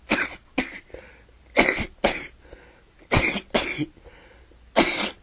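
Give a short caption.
A person in a sneezing fit: about ten short, sharp, stifled sneezes in quick succession, mostly in pairs.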